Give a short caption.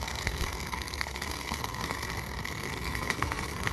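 MIG welder arc crackling steadily while a bead is laid to join a 50 mm shaft.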